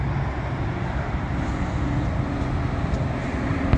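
Steady outdoor background noise: a low hum under an even rushing hiss, with one brief knock near the end.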